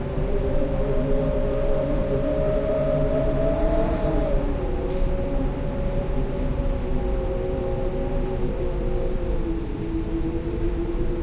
wind howl window, slow 08
Slow, howling wind from window (2008). Zoom H2 internal mics.
wind, howl, window